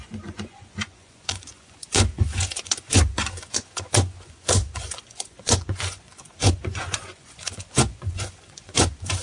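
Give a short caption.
Hands squishing, stretching and poking fluffy pink slime, giving an irregular run of sharp sticky clicks and pops.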